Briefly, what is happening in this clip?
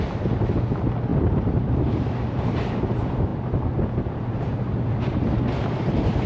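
Off-road vehicle's engine running at a steady cruising pace on a gravel trail, with wind buffeting the microphone.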